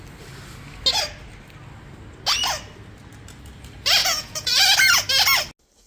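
A dog's squeaky plush toy being squeezed in the jaws of a Bernese mountain dog as it carries the toy. There is one squeak about a second in, another about two and a half seconds in, then a quick run of several, each sliding down in pitch, over steady street noise.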